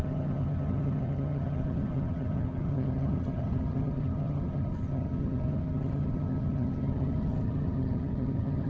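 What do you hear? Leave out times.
Cabin noise of an Airbus A319 airliner in flight: the jet engines and airflow make a steady, loud drone, with several steady humming tones over a low rumble.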